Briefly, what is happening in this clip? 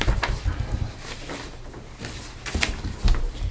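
Irregular clicks, taps and light knocks on a meeting table, like typing and papers being handled, over a steady low hum.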